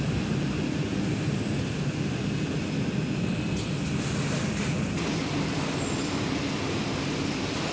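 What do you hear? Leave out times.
Toilet-paper converting and packaging machinery running continuously: a steady mechanical hum and rattle with a faint high whine and a few sharp clicks.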